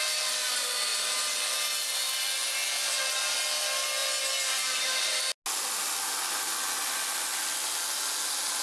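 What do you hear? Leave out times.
Electric power tools cutting and carving wood, a corded electric chainsaw and an angle grinder with a carving disc, their motor whine rising and falling under load. There are three brief silent breaks between clips.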